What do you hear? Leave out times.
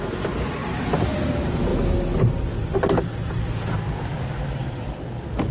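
A plastic interior trim panel being fitted back over the car's side wiring: scraping, with several sharp knocks and clicks as it is pressed into place.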